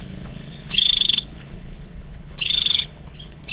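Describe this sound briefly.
Canaries calling.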